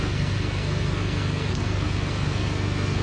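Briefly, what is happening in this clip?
Cutoff wheel grinding steadily through the steel inner race of a semi truck driveshaft's carrier bearing.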